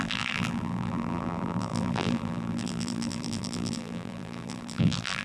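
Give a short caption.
Typing on a computer keyboard: scattered keystrokes with a few louder clacks and a short run of quick light taps, over a steady low hum.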